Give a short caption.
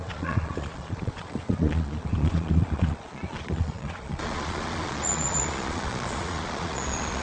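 Footsteps on a gravel path, irregular low thuds of walking.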